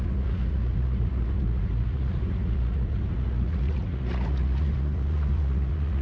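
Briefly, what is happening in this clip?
A bow-mounted electric trolling motor running with a steady low hum.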